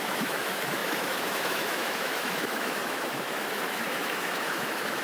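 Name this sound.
stream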